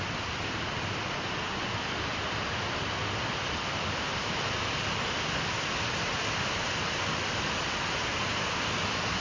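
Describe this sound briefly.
Small waterfall cascading over rock ledges: a steady, loud rush of falling water.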